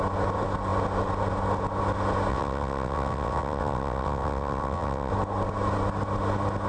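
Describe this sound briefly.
Car driving at a steady pace: continuous engine and road noise.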